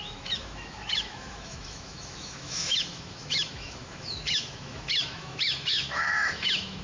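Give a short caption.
Birds calling.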